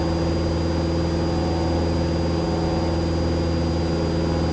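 Cessna Skyhawk's piston engine and propeller droning steadily at climb power just after takeoff, with a faint steady high-pitched whine over it.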